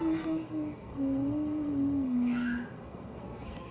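A young woman humming with closed lips: a couple of short notes, then one long lower note about a second in that slowly steps down in pitch and stops near the three-second mark.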